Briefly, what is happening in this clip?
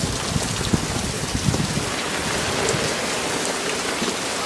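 Heavy rain pouring steadily, an even hiss of rain on the ground and roofs.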